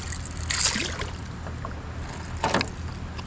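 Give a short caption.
A hooked fish splashing and thrashing at the surface beside a kayak as it is brought in, with irregular splashes over a steady low rumble of river water.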